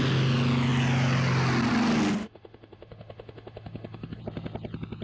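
A loud intro track with a steady low hum and a sweeping whoosh, which cuts off abruptly about two and a half seconds in. It gives way to a radio-controlled helicopter's rotor running with a rapid pulsing whir that shifts in tone, as in a flyby.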